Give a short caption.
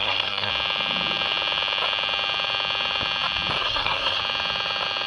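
Acousticom 2 RF detector's audio output buzzing steadily, turning the pulsed wireless transmissions of a smart electricity meter into sound. It is an unbroken buzz with many even tones, strongest high up.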